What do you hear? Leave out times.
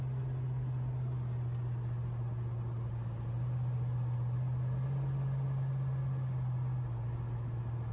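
1970 Chevrolet C-10 pickup's engine and exhaust rumbling, heard inside the cabin while driving.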